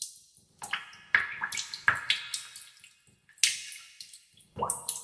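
Water dripping in a cave: irregular drops falling into water, each a sudden plink with a short echoing tail, some close together. The loudest drops come about one and three and a half seconds in.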